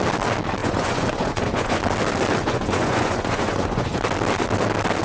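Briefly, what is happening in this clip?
Deccan Queen passenger train running at about 105 km/h, heard from beside a coach window: a loud, steady rush of wind on the microphone over the rumble of the coach's wheels on the rails.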